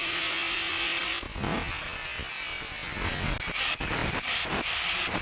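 Handheld angle grinder running, first spinning with a steady whine, then about one and a half seconds in biting into a rusty steel gear and grinding with a rough, uneven hiss as it cuts.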